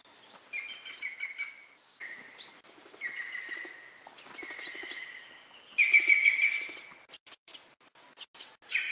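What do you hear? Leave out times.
Birdsong.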